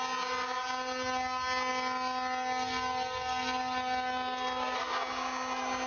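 A single-pitched horn blown in the hall in one long, steady drone with only brief breaks, over general crowd and game noise.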